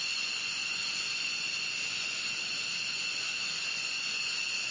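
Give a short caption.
F-15E Strike Eagle's twin jet engines running on the ground: a steady jet noise with several high-pitched whining tones.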